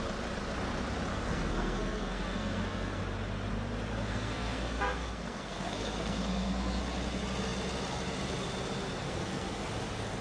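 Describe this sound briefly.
A convoy of vans and SUVs driving past with a steady low engine rumble.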